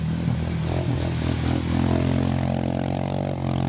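Honda Foreman ATV's single-cylinder four-stroke engine revving under heavy load as the quad ploughs through deep mud and water, its pitch rising about halfway through as it bogs down.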